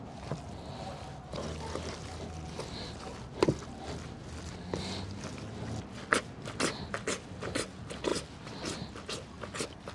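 Minced liver and fat mixture being handled in a steel bowl: faint, irregular wet clicks and crackles, thickening to several a second over the second half.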